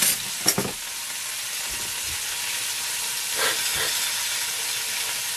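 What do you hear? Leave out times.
Food sizzling steadily in a lidded frying pan on the stove, with a few sharp knocks and clinks of a spoon and containers against the counter and plastic bowls.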